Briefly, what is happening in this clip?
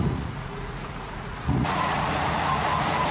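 Heavy diesel earthmoving machinery working.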